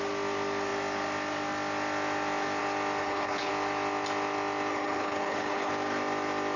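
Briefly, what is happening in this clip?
Bosch Tassimo Joy capsule coffee machine brewing a milk T-disc: its pump hums steadily, a buzzing drone with several steady tones, while milk streams into the cup.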